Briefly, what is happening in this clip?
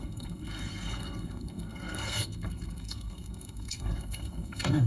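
Pot of sinigang broth simmering with eggplant and radish, a low steady hiss with faint ticks.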